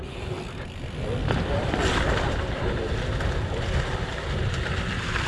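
Mountain bike ridden quickly down a dirt trail after a small wooden drop: wind rushing over the camera microphone, mixed with a steady rumble from the tyres and bike.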